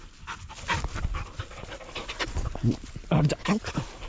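Two dogs panting in quick breaths as they run up through the grass and start playing.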